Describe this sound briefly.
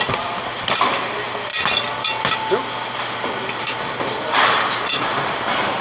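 Metal rigging hardware and hand tools, such as shackles, a hook and a metal fid, clinking and knocking on a wooden workbench: about a dozen sharp clinks, some with a short ring, between brief rustles of rope being handled.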